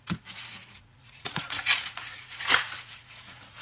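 Crinkly plastic and foil trading-card packaging being handled: a sharp click a moment in, then several short crinkling rustles, the loudest just before three seconds.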